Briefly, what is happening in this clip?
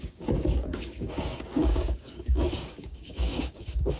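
Handling noise from gloved hands moving paint bottles on the covered worktable.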